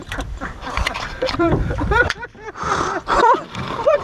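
Excited human voices, wordless exclamations rather than sentences, loudest about three and a half seconds in, with a sharp click a little past two seconds and a low rumble underneath.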